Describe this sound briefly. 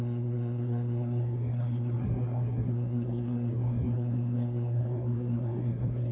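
Brastemp Vantage top-load washing machine spinning a load of jeans, with the basket and agitator locked together for the spin: a steady motor hum made of several held low tones.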